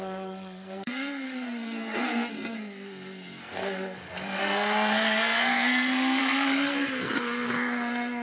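Rally car engine at high revs through a hairpin. The pitch falls about a second in, then climbs steadily from about four seconds in as the car accelerates, with a brief break just after seven seconds before it holds high again.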